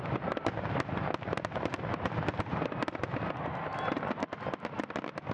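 Aerial fireworks shells going off in a dense, rapid barrage of overlapping bangs, many per second, over a continuous low rumble: the closing stretch of a fireworks show.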